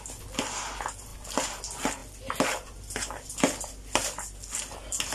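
Bare hands tossing a moist chopped crab-stick salad in a plastic bowl: faint squishing, rustling strokes, about two a second.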